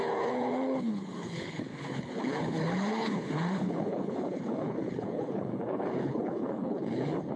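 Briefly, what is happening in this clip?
A 4x4 off-road vehicle's engine revving up and down again and again under load.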